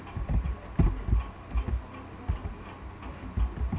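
Steady low electrical hum with irregular soft low thuds, a few a second, picked up by a desk microphone.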